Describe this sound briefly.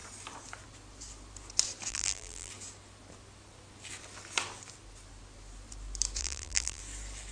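Pages of a comic book being turned by hand: several separate turns, each a short, crisp rustle and flap of paper, with quieter pauses between them.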